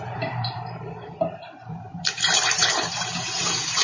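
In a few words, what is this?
pouring water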